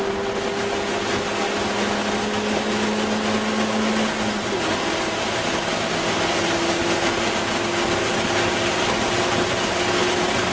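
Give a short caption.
2001 Ford Escort ZX2's four-cylinder engine running hard at track speed, heard from inside the cabin over wind and road noise. Its note climbs slowly and drops back a few times as the driver changes gear.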